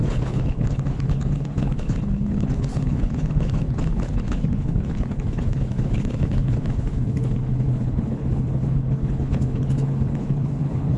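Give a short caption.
Diesel tractor-head truck running steadily at cruising speed, heard from inside the cab as a low, even drone with road and tyre noise. A few short clicks or rattles come through.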